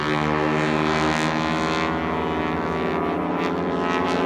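Engines of aerobatic display airplanes flying a smoke-trail routine, heard as a steady drone of several pitches that drift slightly.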